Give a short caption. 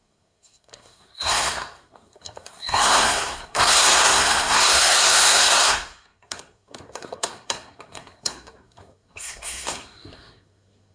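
WLtoys 12428 RC crawler's electric motor and gear drivetrain whirring in spurts with the wheels off the ground.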